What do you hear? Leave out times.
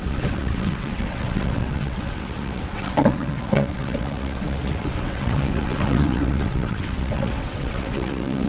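Wind buffeting the microphone on the deck of a small boat at sea, over the wash of water against the hull.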